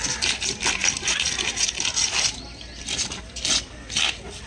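Plastic fish scaler scraping the scales off a large catla fish, a run of quick rasping strokes with a short pause about two and a half seconds in.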